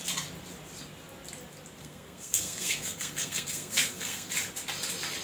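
Hands rubbing soapy lather over a wet face: faint soft rubbing with a few louder wet pats, the loudest about four seconds in.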